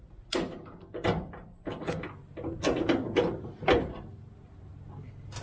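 A run of sharp metallic clicks and knocks: a flathead screwdriver prying at the spring retaining clip on a gas hood strut's socket end while the strut end is worked by hand toward its ball-stud mount.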